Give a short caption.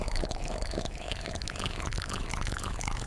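Close-miked ASMR mouth sounds: a dense, continuous run of wet lip and tongue clicks and smacks.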